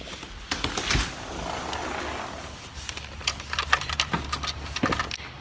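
Handling noise from a phone being carried: its microphone brushing and rubbing against a leather jacket, with scattered clicks and knocks.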